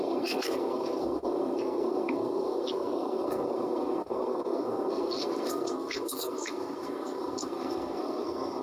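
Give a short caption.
Steady mechanical hum in a parked semi truck's cab.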